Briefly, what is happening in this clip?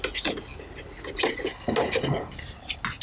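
Aloe vera leaves being handled in a cut-down plastic bottle of water: irregular crackles, clicks and knocks.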